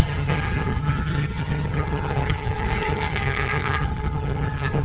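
Several 600cc racing motorcycles running on the track, their engine notes overlapping and shifting in pitch as they take a corner and accelerate away.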